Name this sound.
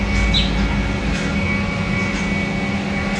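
hum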